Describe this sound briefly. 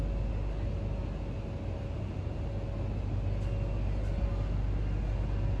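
Inside an MTR Kwun Tong Line C-train car as the train pulls out of a station into the tunnel: a steady rumble of wheels on rail with a faint electric traction whine.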